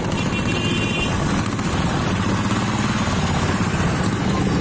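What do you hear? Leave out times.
Diesel engine of a home-built motorcycle running steadily as it is ridden along the road, heard from a following motorcycle with road and wind noise.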